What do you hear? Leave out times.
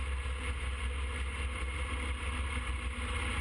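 2007 Harley-Davidson Fat Boy's air-cooled Twin Cam 96 V-twin running steadily at cruising speed, heard from a camera on the moving bike with wind and road noise over it.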